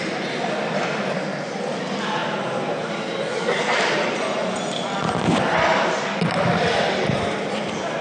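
Murmur of many voices in a large legislative chamber, with a few sharp knocks at about five and six seconds in.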